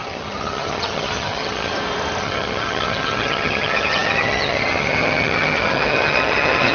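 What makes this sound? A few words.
jet engine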